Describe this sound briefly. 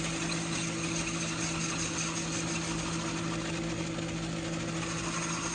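Metal lathe boring an internal taper under hand feed from the compound slide.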